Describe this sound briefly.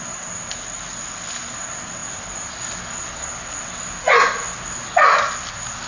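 A steady high-pitched insect trill, typical of crickets, runs throughout.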